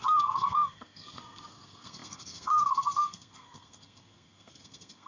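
Zebra doves cooing back and forth: two loud stuttering coos about two seconds apart, each a short rising note breaking into a quick run of pulsed notes, with fainter coos from other doves answering around them.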